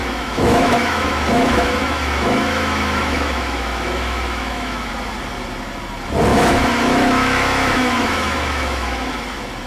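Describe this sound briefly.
2011 Jaguar XF's naturally aspirated 5.0-litre V8, heard at the tailpipe, idling and being revved again and again.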